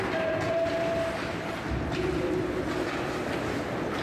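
Ice hockey play in a rink: skates scraping and sticks on the ice, with a sharp knock just under a second in. Two long, drawn-out calls sound over it, a higher one early and a lower one about two seconds in.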